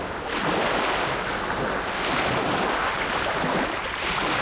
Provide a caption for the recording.
Ambient sounds of sea and people and amusements at Herne Bay, Kent, UK in the last week of July 2021. Things were probably a little quieter than usual because of coronavirus even if the official lockdown ended a week or so earlier.